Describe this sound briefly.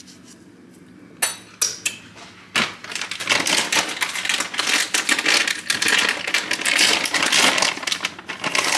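A spoon clicking and scraping lightly in a ceramic bowl of frozen acai.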